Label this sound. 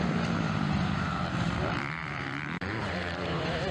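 dirt bike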